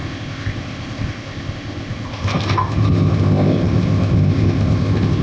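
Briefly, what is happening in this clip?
Kubota TRS30 rear-tine tiller's small engine running.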